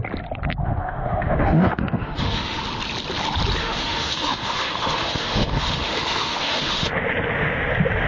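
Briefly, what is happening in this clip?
Rushing whitewater and breaking surf heard close up on a surfer's action camera while riding a wave, with wind buffeting the microphone. The sound changes abruptly several times where the clips cut.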